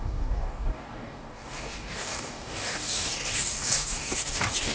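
Wind rumbling on the microphone for about a second, then a rustling hiss with light clicks that builds up over the next few seconds.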